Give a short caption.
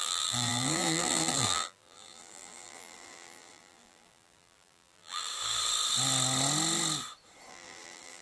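A man snoring in his sleep.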